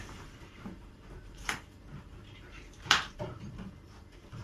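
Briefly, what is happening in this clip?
Cucumbers being handled while a glass pickling jar is packed: about five short, sharp knocks and clicks of the cucumbers against the glass and the plastic bowl.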